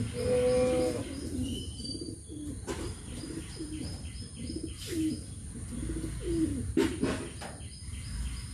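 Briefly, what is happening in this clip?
Domestic pigeons cooing over and over.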